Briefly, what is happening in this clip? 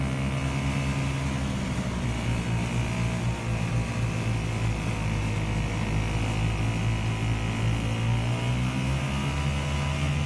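A 1972 Ski-Doo Elan 250's two-stroke engine running under way on the snowmobile.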